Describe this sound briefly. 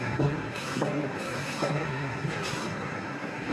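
Firewood processing machine with an inclined conveyor running steadily, with frequent sharp knocks and wooden clatter as slab wood is cut and the pieces drop and ride up the conveyor.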